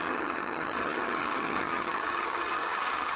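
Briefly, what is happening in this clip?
Metal lathe running steadily with an even mechanical hum.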